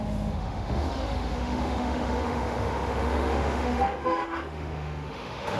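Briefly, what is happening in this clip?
Heavy diesel truck engine running, its note rising and stepping as it pulls, with a horn sounding.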